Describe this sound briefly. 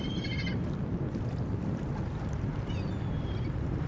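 Wind buffeting the microphone over a steady low rumble.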